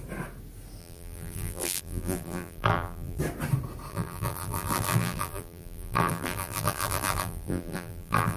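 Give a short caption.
Kitchen knife cutting raw salmon fillet into cubes on a wooden chopping board.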